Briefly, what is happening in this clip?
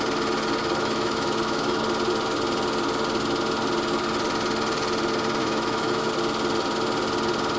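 Steady mechanical whirring hum with a few constant tones, unchanging throughout; it is not the race cars, as the 8 mm film has no sound, and it is typical of a film projector running during the transfer.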